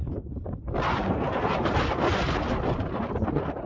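Wind buffeting the microphone: a loud, rumbling gust builds about a second in, holds, and eases just before the end.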